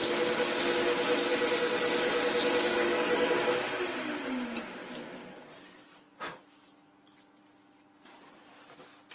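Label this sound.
lathe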